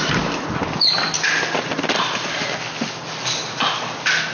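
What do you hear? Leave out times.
Handling noise from a handheld camera rubbing against a cloth hoodie as its holder moves about: rustling with a string of sharp clicks and knocks.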